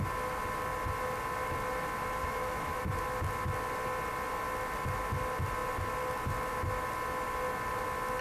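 Steady electrical hum with a faint high whine of several held tones, broken by irregular soft low thumps.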